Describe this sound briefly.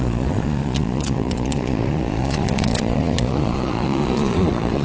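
Street traffic of cars and pickup trucks rolling slowly past and idling, a steady mix of engine hum and tyre noise.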